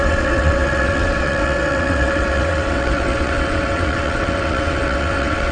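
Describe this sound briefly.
Steady whir of a diesel parking heater's fan running in a closed car cabin.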